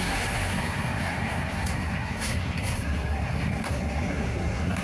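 Strong wind rumbling and buffeting on the microphone, with a few light clicks.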